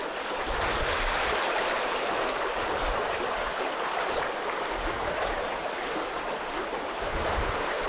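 Steady rush of flowing river water, with a few low bumps underneath.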